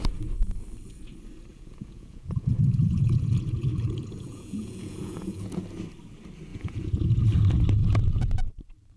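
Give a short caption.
Scuba diver's exhaled bubbles rushing from the regulator, heard underwater.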